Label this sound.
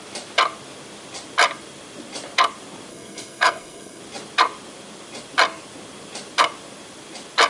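clock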